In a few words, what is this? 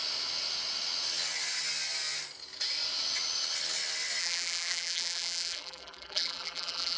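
power tool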